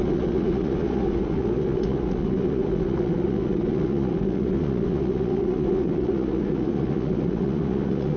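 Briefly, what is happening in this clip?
Running sound inside the passenger cabin of a JR Hokkaido 789 series 1000 electric train: a steady rumble of wheels on rails and the car body.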